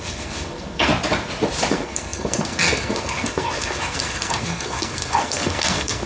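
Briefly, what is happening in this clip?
Toy poodles playing on a wooden floor: claws clicking and scrabbling, with knocks against cardboard boxes as a dog jumps over them.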